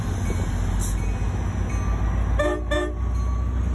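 New Jersey Transit diesel locomotive approaching with a steady low engine rumble. Its horn sounds two short blasts in quick succession a little over halfway through.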